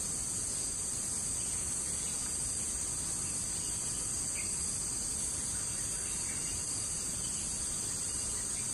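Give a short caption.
Steady, high-pitched chorus of forest insects, with a few faint short chirps now and then.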